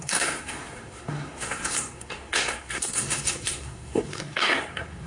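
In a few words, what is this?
hand tools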